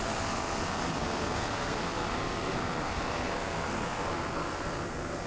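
Steady wind noise buffeting the microphone over the wash of sea surf breaking against rocks.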